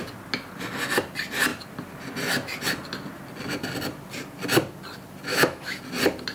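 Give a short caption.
Shinogi nomi (triangular Japanese chisel) paring thin shavings from the inside of the blade opening of an oak plane block by hand: a series of short, irregular scraping strokes.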